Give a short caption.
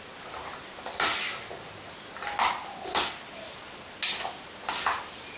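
Metal spoon scraping and knocking against a stainless steel pot, about a dozen irregular strokes, while pumpkin sticks and pumpkin seeds are tossed into a thick batter.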